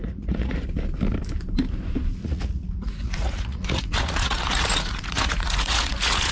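Packaging of GoPro accessories crinkling and rustling as they are handled and unpacked, in irregular bursts that get busier about three and a half seconds in, over a low steady hum.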